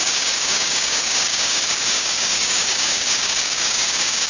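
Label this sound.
steam locomotive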